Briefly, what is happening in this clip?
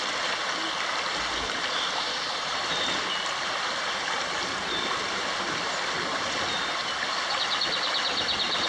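A small river flows steadily over a shallow riffle with a constant rushing sound.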